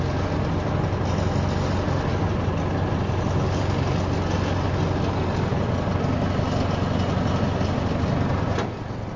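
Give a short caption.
Engine of a pallet-fork machine running steadily while its hydraulic forks are lowered.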